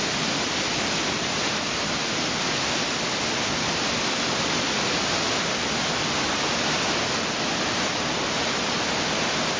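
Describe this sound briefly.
Glacier-fed waterfall rushing through a narrow rock gorge inside the mountain: a steady, loud rush of falling water.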